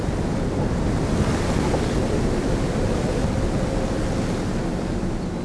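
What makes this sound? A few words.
wind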